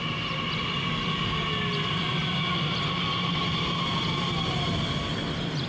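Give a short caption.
Bombardier Talent 2 (class 442) electric multiple unit braking to a stop, its electric drive whine falling in pitch as it slows, over a steady hum of onboard equipment.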